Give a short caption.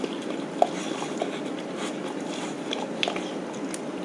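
Old yellow Labrador licking and chewing a food scrap off the floor: faint, scattered mouth clicks and smacks.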